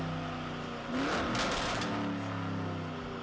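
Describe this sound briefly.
Audi RS7 (C8) 4.0-litre twin-turbo V8 blipped repeatedly, with sharp pops and bangs from the exhaust between the revs from the remap's added burble map.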